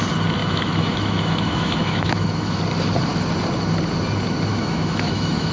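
Costa self-service coffee machine running steadily as it dispenses a latte into a cup, a low steady hum with a faint click about one and a half seconds in.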